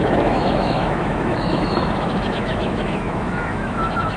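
Birds calling a few times in short arching calls, most of them near the end, over a steady low rumble.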